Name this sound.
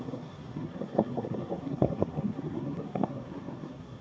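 bicycle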